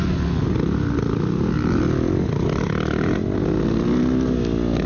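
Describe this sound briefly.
KTM motocross bike's engine revving, its pitch climbing and falling over and over as the rider accelerates, shifts and backs off around the track.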